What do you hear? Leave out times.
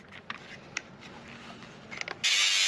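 Cordless angle grinder cutting the sheet steel of a mower grass-catcher basket, in two long loud runs with a short break between.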